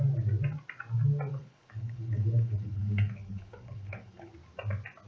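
Typing on a computer keyboard: quick, irregular keystroke clicks, some in fast runs, over a low hum that swells and fades.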